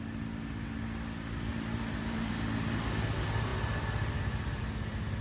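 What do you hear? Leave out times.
A motor vehicle passing by.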